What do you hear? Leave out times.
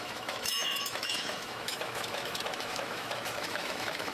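Hand hammer striking red-hot steel pitchfork tines on an anvil.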